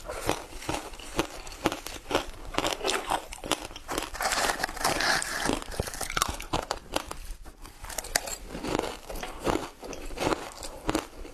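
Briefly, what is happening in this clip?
Frozen fruit ice crunching between teeth: a person biting and chewing pieces of frozen passion fruit ice and shaved ice, in rapid crunches that go on without a break.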